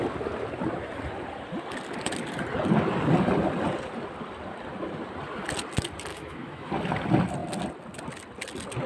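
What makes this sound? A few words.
waves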